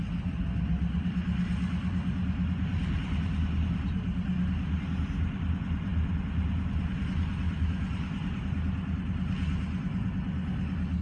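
Car driving, heard from inside the cabin: a steady low hum of engine and road noise.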